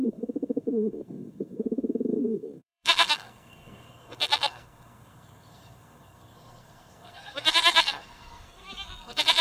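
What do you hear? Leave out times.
Farm animal calls in succession.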